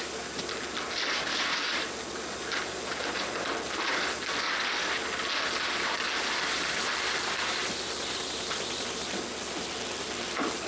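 Wrapping paper crinkling and tearing in irregular bursts as gifts are unwrapped by hand, with a brief sharp click near the end.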